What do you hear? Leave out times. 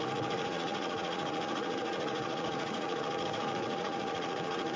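Metal lathe running steadily with a constant whine while a turning tool cuts down the centre of a connecting rod blank held between chuck and centre. It is an interrupted cut on the not-yet-round bar.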